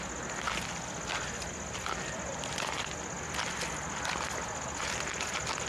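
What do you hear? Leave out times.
Footsteps crunching over dry, ploughed field ground and stubble: irregular short crackles and snaps.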